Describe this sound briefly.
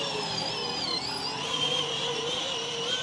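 Power Wheels Yamaha Rhino ride-on toy's electric drive motors and plastic gearboxes whining steadily as it drives across grass, slowly fading as it moves away.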